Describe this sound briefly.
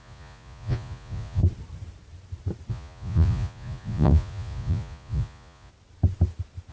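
Handling noise on a handheld camera's microphone: about fifteen irregular low thumps and bumps.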